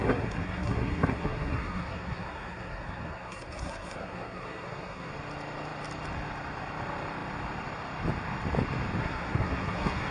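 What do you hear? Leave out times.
Wind buffeting a motorcycle-mounted camera's microphone, over the motorcycle's engine and road noise while riding.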